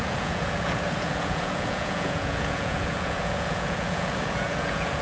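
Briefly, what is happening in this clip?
Komatsu mini excavator's diesel engine running steadily while it digs, with a hum from the working machine that comes and goes. A few sharp knocks stand out, as from the bucket striking debris.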